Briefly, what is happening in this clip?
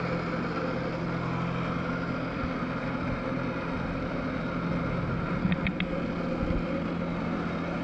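Jet ski engine running hard to pump water up a hose to a flyboard.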